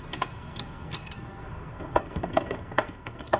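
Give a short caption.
Socket ratchet clicking in short runs on a long extension, with light metal clinks, as the exhaust header bolts are loosened.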